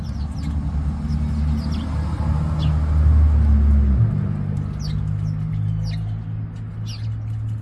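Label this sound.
bird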